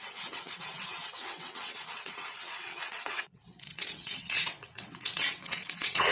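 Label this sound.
packing tape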